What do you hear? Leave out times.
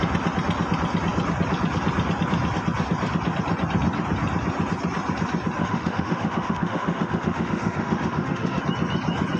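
A boat's engine running steadily at cruising speed, with an even, fast chugging pulse throughout.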